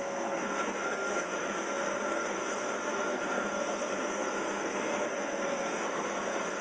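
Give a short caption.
Pet food extruder production line running: electric motors driving the screw feeder and extruder, a loud, steady mechanical whine and hiss with constant tones that does not change.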